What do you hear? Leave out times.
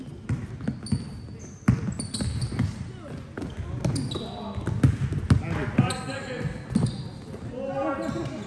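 Indoor basketball game: the ball bouncing on the court, sneakers squeaking on the hall floor, and players calling out, all with a hall's echo.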